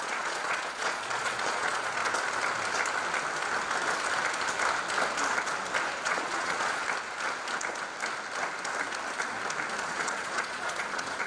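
Sustained applause in a concert hall, many hands clapping at a steady level throughout.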